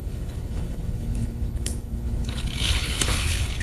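goBILDA motor spinning the two counter-rotating friction wheels of a small paper-airplane launcher, a low steady mechanical hum. In the second half comes a louder hissing scrape lasting about a second and a half as the paper airplane is driven through the tight gap between the wheels.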